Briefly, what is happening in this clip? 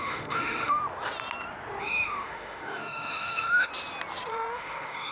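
Norwegian Forest Cat kittens mewing over and over in high, thin cries, several calls often overlapping, as kittens do when uneasy at being up on a high plank.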